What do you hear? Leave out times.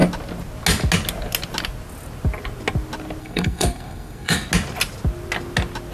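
Click-type torque wrench on a wheel's lug nuts: a series of sharp metallic clicks, several in quick pairs, with faint ticks between. Each click marks a nut reaching the set torque.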